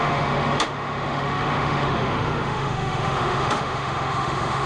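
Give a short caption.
John Deere 5045E tractor's 2.9-litre three-cylinder diesel running steadily.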